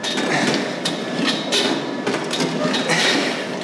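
A gym leg extension machine in use: continuous rattling and clanking, with irregular knocks.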